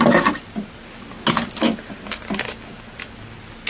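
Light clicks and taps of craft tools and materials being handled on a tabletop, with a short rustle at the start and a sharper click a little under two seconds in.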